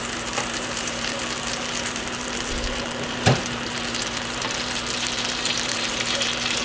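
Butter melting and foaming in a nonstick frying pan over a gas burner, sizzling steadily, with a faint steady hum beneath and one short click about three and a half seconds in.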